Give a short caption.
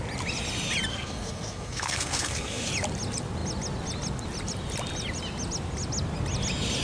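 Waterbirds calling at a pond.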